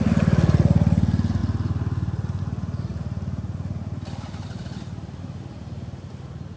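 A small engine running with a fast, even pulse, loudest about half a second in and then slowly fading away.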